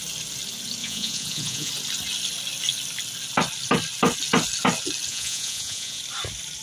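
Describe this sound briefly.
Chicken pieces deep-frying in hot oil in a wok, a steady sizzle.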